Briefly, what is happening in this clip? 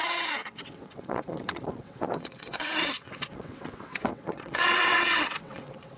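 A 3/8-inch drive impact gun runs in three short bursts, spinning bolts out.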